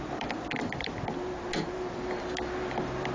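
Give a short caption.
Irregular sharp clicks and knocks, three of them louder than the rest, from hands handling a Singer 48K hand-crank sewing machine and its domed wooden case.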